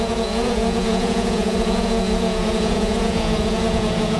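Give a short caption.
Quadcopter drone's electric motors and propellers running in flight, a steady whine with several pitches that waver slightly.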